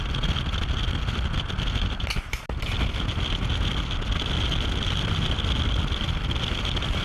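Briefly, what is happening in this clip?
Steady road noise of a car driving: tyre and wind noise over a low engine rumble.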